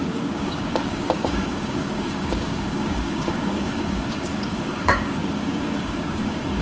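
Garlic frying lightly in oil in a nonstick wok, stirred with a wooden spatula that knocks and scrapes on the pan a few times. The loudest knock comes about five seconds in, over a steady low hum.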